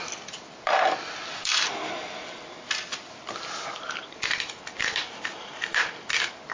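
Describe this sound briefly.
A very hard homemade ship biscuit (hardtack) being snapped apart by hand over a stainless steel tray.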